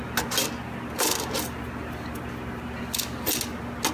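Scattered metallic clicks and clinks of a wrench working the stainless-steel tube fittings on a solenoid valve's lines as they are undone, the sharpest about a second in. A steady low hum runs underneath.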